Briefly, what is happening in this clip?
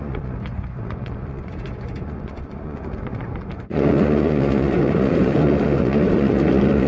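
Road and engine noise of a moving vehicle heard from inside, with small rattles.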